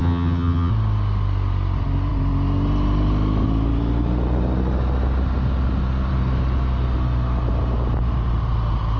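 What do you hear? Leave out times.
BMW R1200GS Adventure's boxer-twin engine running on the move, its pitch rising and falling over and over as the throttle is opened and eased.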